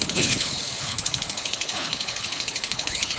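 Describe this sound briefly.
Water hissing out of a garden hose running on the lawn as a dog snaps and splashes at the stream, with a fast, even pulsing throughout.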